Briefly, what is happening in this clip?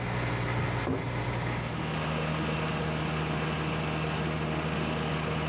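Laser engraving machine running over a clear block, a steady mechanical hum with a few steady tones.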